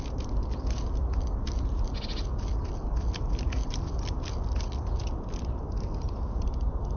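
Wind rumbling steadily on the microphone, with many quick sharp ticks and clicks and a couple of brief high bird chirps.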